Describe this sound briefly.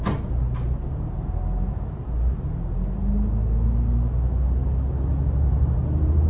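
Alexander Dennis Enviro500 MK2 Euro 3 double-decker bus's diesel engine heard from inside the lower deck, running low and steady.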